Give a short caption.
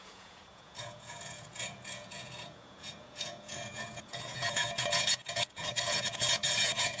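A hand hacksaw cutting a 1-inch steel angle bar held in a vise, with repeated scraping strokes.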